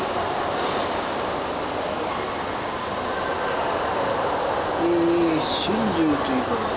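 Steady background noise of a large indoor lobby, with distant voices heard briefly around five to six seconds in.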